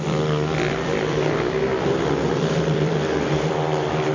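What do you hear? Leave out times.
Several speedway motorcycles, 500 cc single-cylinder methanol engines, racing flat out around the dirt oval. The engine pitch rises and falls as the riders open and shut the throttle through the bends and down the straights.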